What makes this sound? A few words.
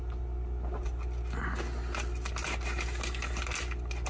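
foil pouch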